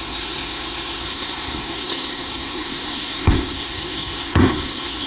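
Parmesan being grated on a fine hand grater over a steady hiss, with two sharp knocks of the grater against the plastic cutting board about a second apart near the end.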